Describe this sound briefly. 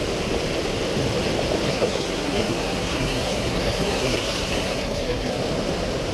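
Steady rushing of a creek spilling over small cascades close by, a continuous even wash of water noise.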